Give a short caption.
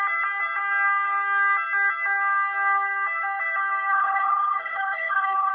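Italian ambulance siren sounding on an emergency run as the ambulance drives past.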